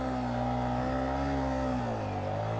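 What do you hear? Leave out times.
Motorcycle engine running.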